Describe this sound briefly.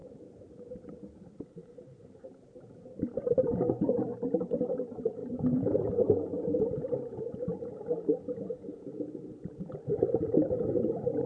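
Scuba diving underwater, heard muffled through the camera's housing: a steady dull gurgle of regulator breathing and exhaled bubbles.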